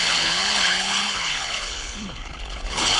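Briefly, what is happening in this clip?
Small top-handle chainsaw revving again and again as it cuts into dead palm fronds, its pitch dipping and rising with each cut.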